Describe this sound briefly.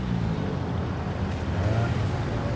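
Road traffic.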